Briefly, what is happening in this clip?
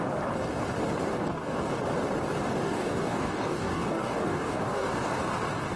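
Wind buffeting the microphone in a steady rough rush, with surf washing onto the beach behind it.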